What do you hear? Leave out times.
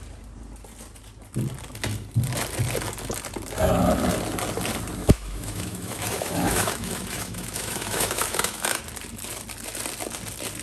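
Plastic shopping bag and clear plastic wrapping crinkling and rustling as a plastic storage basket is unpacked by hand.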